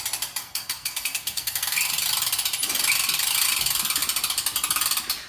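A bow press's ratchet crank being worked, giving rapid, even ratchet clicking that stops briefly just before the end.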